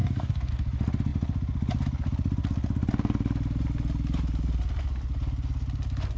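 Motorcycle engine running under load up a rough dirt climb, a steady low pulsing exhaust note, with scattered clatter and knocks as the bike rides over stones.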